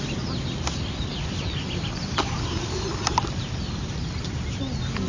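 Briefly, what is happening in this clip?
Small birds chirping over and over, short high falling notes, above a steady low rumble, with a few faint clicks.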